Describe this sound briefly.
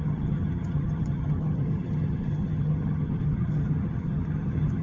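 Cabin noise of a British Airways Airbus A380 rolling out on the runway just after touchdown: a loud, steady low rumble of wheels and engines.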